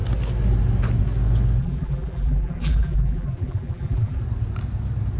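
Steady low rumble of a vehicle driving, heard from inside, with a few faint clicks.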